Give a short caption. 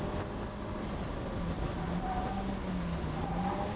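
Mazda MX-5 race car's four-cylinder engine at racing revs, heard from the cockpit.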